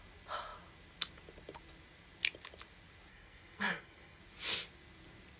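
Soft breaths in a quiet small room, a few short exhales, the two loudest about three and a half and four and a half seconds in, with a few faint small clicks between them.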